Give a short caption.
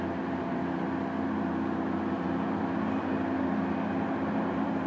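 Engines of the catamaran marine environment vessel Hakuryu running as it passes close and moves away.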